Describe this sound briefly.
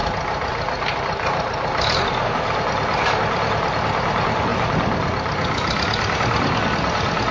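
Farmall Super C tractor's four-cylinder engine running steadily under load while it drags loose dirt.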